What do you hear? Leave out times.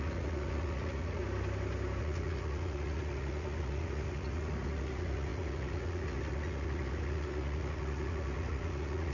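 IMT 539 tractor's three-cylinder diesel engine running steadily, heard from inside the cab.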